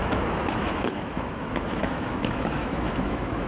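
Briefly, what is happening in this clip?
Skateboard rolling on stone paving with a string of sharp clacks from the board striking the ground.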